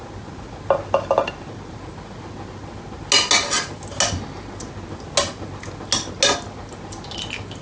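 Slotted stainless-steel serving spoon clinking against the pressure cooker pot and a plate while stew is served: a few soft taps about half a second in, then a run of sharper clinks from about three to six and a half seconds in.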